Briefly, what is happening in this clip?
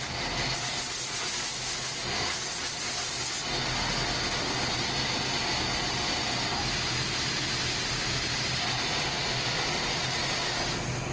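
Steady hiss of rushing air from a Gema powder-coating booth and OptiCenter powder centre during a colour change, with scattered clicks and knocks through the first two-thirds.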